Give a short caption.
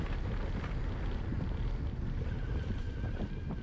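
Wind buffeting the microphone over the rumble of an electric mountain bike riding a rough trail, with many short rattles and knocks from the bike.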